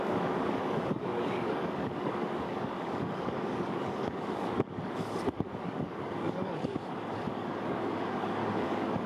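Wind rushing over the microphone together with road noise of a car driving at speed on an asphalt highway, a steady rushing noise that dips briefly twice.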